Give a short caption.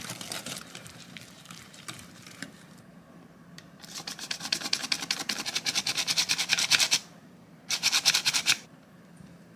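A wire whisk beating butter, sugar and rice syrup into a thick batter in a glass mixing bowl, in several bouts of scraping and rapid ticking against the glass with short pauses between them.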